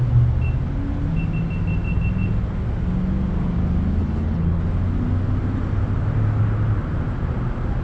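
Street traffic: vehicle engines running and pulling away, their pitch stepping up and down. A single short high beep about half a second in, then a quick run of about six more.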